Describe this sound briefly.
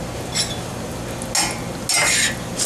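A spoon scraping and clinking against a stainless steel saucepan while stirring onion and garlic in water.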